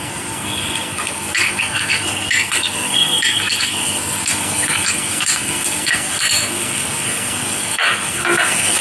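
A spoon clinking and scraping against a bowl as chopped spring onions are pushed into a pan of hot oil with minced garlic, with a run of quick sharp clinks for several seconds and one more knock near the end. A faint steady sizzle of the oil runs underneath.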